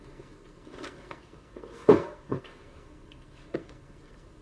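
A cardboard product box being handled and lifted out of its shipping carton: a few short knocks and scrapes, the loudest about two seconds in.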